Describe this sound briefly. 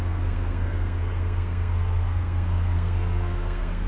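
Steady low hum of a vehicle engine running, even in pitch.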